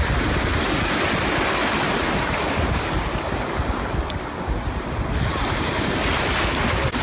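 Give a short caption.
Ocean surf washing and breaking in the shallows, with wind buffeting the microphone.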